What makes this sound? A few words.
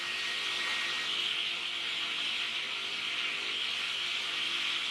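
panel saw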